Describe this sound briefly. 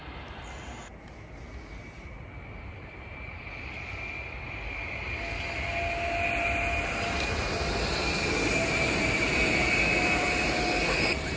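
Electric trains on the Brenner railway.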